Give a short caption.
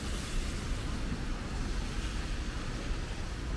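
Road traffic on wet roads.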